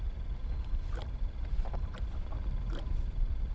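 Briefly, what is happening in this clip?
Wind rumbling on the microphone and water lapping against a kayak hull, with scattered small clicks and taps of fishing tackle being handled.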